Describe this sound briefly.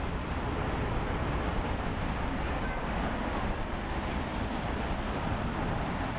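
Steady city street noise, mainly passing traffic, picked up by a camera carried while walking, with a low rumble of handling noise on the microphone.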